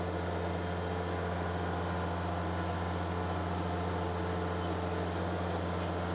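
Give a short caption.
Bobcat skid-steer loader's diesel engine running steadily, powering the hydraulic drive head.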